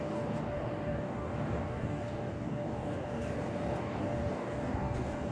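Steady drone of an idling diesel truck engine, with a faint constant whine over it.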